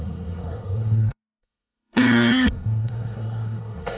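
A short, loud buzzer tone of about half a second, about two seconds in, right after a brief cut to dead silence. Before and after it there is a steady low rumble of background noise.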